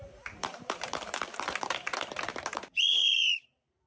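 Brisk clapping for about two seconds, then one short, loud, steady blast of a referee's whistle that cuts off suddenly.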